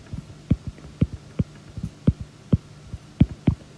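Stylus tapping on a tablet screen while handwriting letters and bond lines: sharp, irregular taps about three a second, over a faint steady low hum.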